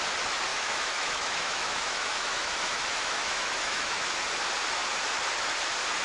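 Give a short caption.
River rapids, white water rushing over rocks in a steady, unbroken rush.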